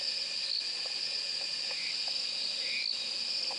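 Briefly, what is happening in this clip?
Night insect chorus.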